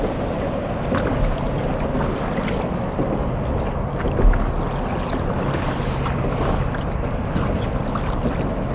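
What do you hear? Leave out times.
Water lapping and splashing against a stand-up paddleboard as it is paddled across calm water.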